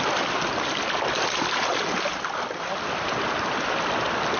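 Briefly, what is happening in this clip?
Steady rushing of a shallow, rocky stream.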